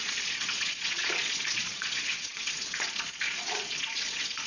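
Kitchen tap running steadily, water splashing into the sink.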